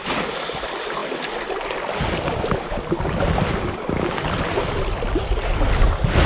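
River current rushing and lapping around a wading angler, with wind buffeting the microphone from about two seconds in and a brief swish near the end.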